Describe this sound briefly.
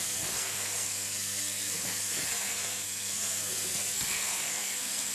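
Several vibratory bowl feeders running together on a screw-packing machine: a steady hum under a dense, hiss-like rattle of screws travelling round the steel bowls and down the feed tracks.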